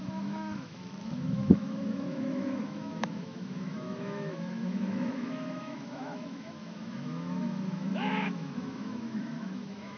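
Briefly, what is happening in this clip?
A herd of cattle mooing and bawling without a break, many low calls overlapping one another. A few brief knocks stand out.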